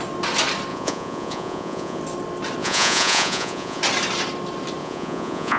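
A foil-covered baking dish of chicken being taken out of an electric oven and set on the counter: a few scrapes, knocks and rustles, the loudest about two and a half seconds in, over a faint steady hum.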